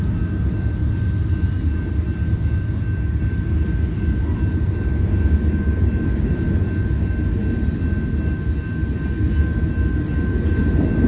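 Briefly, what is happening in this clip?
Union Pacific freight train passing at speed over a grade crossing: a loud, steady rumble of wheels on the rails as the cars roll by, with a thin steady high tone over it.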